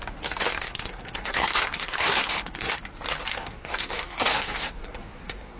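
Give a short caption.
Dishes being washed at a small sink.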